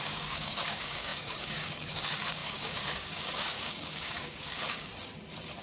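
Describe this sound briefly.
Hand in a plastic glove mixing a salad of sliced onion, herbs and fermented pork sausage in an aluminium pot: crinkling plastic and rustling ingredients.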